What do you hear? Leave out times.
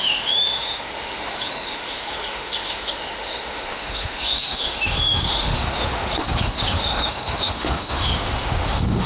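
Wild songbird singing: a varied string of short, high chirps and whistled notes, ending in a fast run of repeated notes.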